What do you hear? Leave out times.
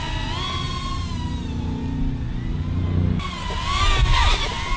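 Eachine QX90 brushed micro quadcopter in flight, its brushed motors and tri-blade props giving a high whine that rises and falls in pitch as the throttle changes.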